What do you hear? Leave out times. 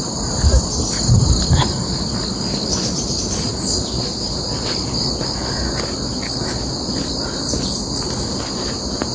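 Steady chorus of insects trilling at two high pitches.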